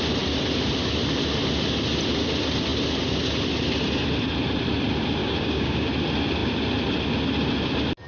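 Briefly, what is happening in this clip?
Combine harvester running loud and steady at close range, its engine and unloading auger working as it empties its full grain tank into a trolley.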